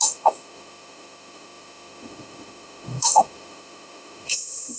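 A few soft clicks in a quiet room, then a louder hiss that starts near the end.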